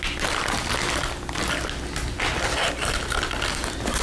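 A metallic anti-static bag and plastic parts bags crinkling in irregular bursts as they are handled.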